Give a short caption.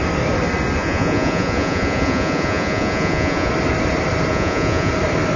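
Focus Alpha-Jet UV flatbed printer running: a steady mechanical hum with several thin, steady whining tones on top.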